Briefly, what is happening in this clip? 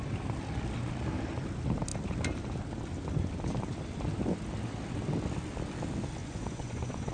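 Wind buffeting the microphone of a camera riding on a moving bicycle: a steady low rumble over city traffic, with a few faint ticks.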